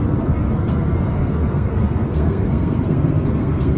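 Steady low rumble of a Boeing 777-300ER's cabin in cruise: airflow and engine noise heard from inside the lavatory.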